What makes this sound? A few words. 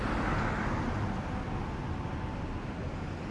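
traffic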